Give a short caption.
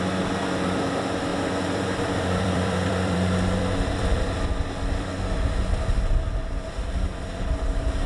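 Kubota DC-70 Plus combine harvester's diesel engine and threshing machinery running steadily under load as it cuts rice.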